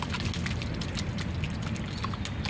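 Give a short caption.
Wet mash of paper pulp, sawdust and flour sliding and plopping out of a plastic bucket onto a mesh screen, with many small wet clicks and drips over a steady low rumble.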